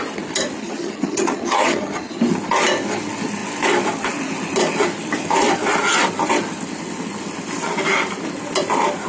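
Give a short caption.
A slotted steel spoon stirring and scraping grated carrot through milk and ghee in a metal pot, with irregular clinks and scrapes against the pot over a low sizzle. The carrot halwa is being cooked down until the milk dries off.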